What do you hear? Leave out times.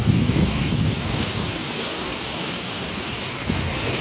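Sea surf washing over a rocky shore as a steady hiss.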